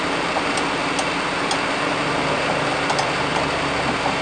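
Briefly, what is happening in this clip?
Crooked wire-mesh hamster wheel clicking faintly as a Syrian hamster runs in it.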